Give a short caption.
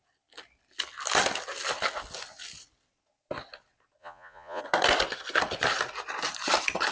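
Cardboard trading-card blaster box being torn open by hand and the plastic-wrapped stack of cards pulled out.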